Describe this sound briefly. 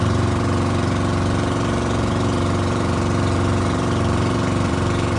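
Motorized outrigger boat's engine running steadily while under way, an even, unchanging drone with a steady hiss above it.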